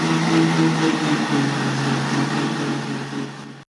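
Kitchen mixer grinder motor running steadily as it churns milk cream with ice water to separate out butter. Its hum drops slightly in pitch about one and a half seconds in, and the motor stops just before the end.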